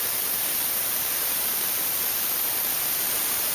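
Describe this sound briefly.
Dry-ice blasting gun running continuously: a steady, loud hiss of compressed air and dry-ice pellets jetting from the nozzle onto engine-bay parts.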